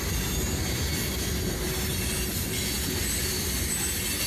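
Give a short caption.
Freight cars of a Kanawha River Railroad train, tank cars and covered hoppers, rolling steadily past on steel wheels with a continuous rumble.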